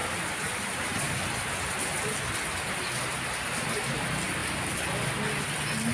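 Heavy rain pouring down steadily, an even hiss of rain on roofs and the flooded street.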